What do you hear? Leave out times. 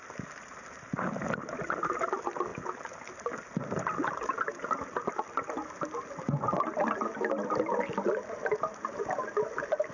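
A pod of dolphins heard underwater: a dense chatter of clicks and wavering squeaks and whistles, with gurgling water.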